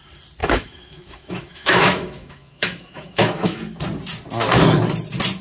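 Thin sheet-metal outer cover of a microwave clanking and scraping as it is pried loose and lifted off, with about half a dozen sharp knocks.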